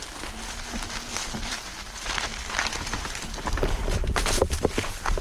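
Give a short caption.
Electric off-road scooter ridden over dry leaves and sticks, with the tyres and ground litter crackling.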